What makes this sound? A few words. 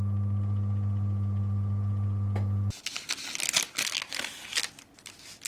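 oven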